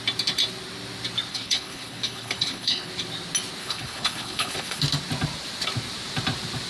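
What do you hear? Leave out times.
Steel combination wrench clicking and clinking on the nuts of a U-bolt clamp as they are turned and tightened.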